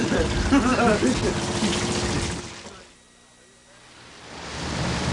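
Talk over a steady engine hum aboard a fishing schooner, which fades out to near silence about halfway through. A steady rush of wind and sea noise then fades back in.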